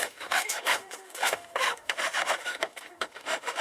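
Quick rasping strokes, about three or four a second, of something scraping the inside of a wooden bait hive box. The old comb and debris are being scraped out to clean the box before it is baited again for bees.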